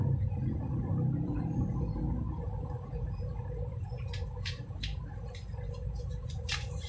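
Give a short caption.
An onion being peeled with a kitchen knife.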